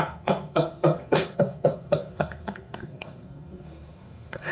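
A man laughing hard in quick pulses, about four a second, fading away over about three seconds.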